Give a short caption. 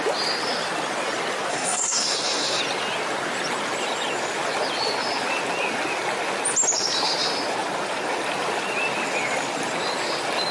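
A steady rush of running water, with small birds chirping throughout.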